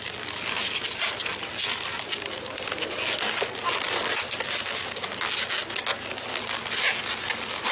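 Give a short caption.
Latex modelling balloons being twisted and handled, the rubber squeaking and rubbing in many short squeaks throughout.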